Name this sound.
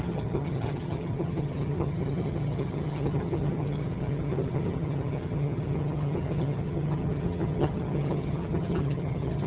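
truck engine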